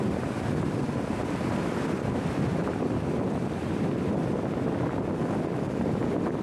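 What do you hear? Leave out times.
Wind buffeting the microphone over choppy sea, a steady rushing noise with waves washing beneath it.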